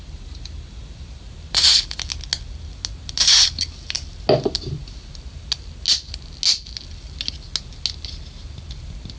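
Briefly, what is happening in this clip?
Small plastic SMP GaoKing candy-toy figures, a shark and a white tiger, being handled and posed: scattered sharp clicks of plastic parts and joints and a few short scraping rustles, with long quiet gaps between.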